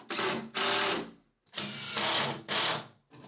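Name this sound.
power drill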